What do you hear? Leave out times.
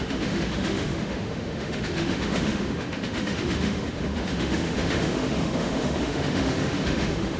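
Freight cars of a long mixed freight train rolling past close by, with boxcars, autoracks, tank cars and covered hoppers. Their steel wheels make a steady rumble on the rail, with repeated clicks as they pass over the track.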